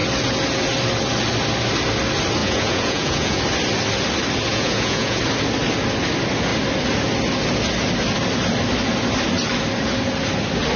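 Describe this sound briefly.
Steady hiss and hum of a large injection-moulding machine and its takeout robot running, with a faint steady tone and a few brief clicks.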